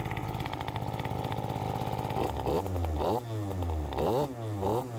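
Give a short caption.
Aprilia SR50R scooter's race-built two-stroke engine, with a high-revving cylinder kit and Yasuni exhaust, idling after a fresh start.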